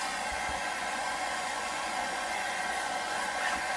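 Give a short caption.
Handheld hairdryer blowing steadily, a loud hiss with a steady motor whine.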